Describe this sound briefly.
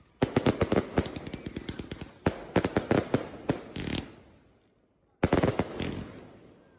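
Retribution firework going off in rapid volleys of sharp shots and bursts, each volley trailing off into echo.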